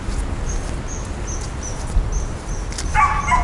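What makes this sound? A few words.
dog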